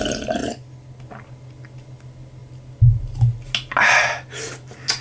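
A person swallowing a drink from a plastic cup for about a second, then the cup set down on the table with a low thump a little after two and a half seconds in. Short breathy mouth sounds and small clicks follow.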